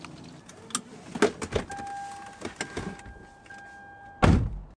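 Clicks and rattles of a car seat-belt buckle and door latch, then the car's steady warning tone while the door stands open. A car door slams shut, the loudest sound, about four and a half seconds in.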